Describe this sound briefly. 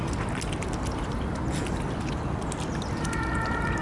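Mute swans and mallards dabbling at floating pellets on the pond surface: small splashes and clicks of bills at the water.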